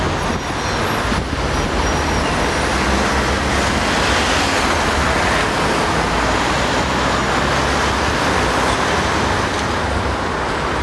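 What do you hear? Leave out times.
Steady road traffic, cars and vans passing, on a road alongside a tram line.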